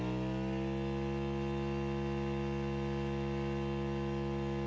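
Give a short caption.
Motorcycle engine under way.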